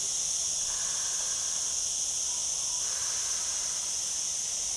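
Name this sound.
mattress inflation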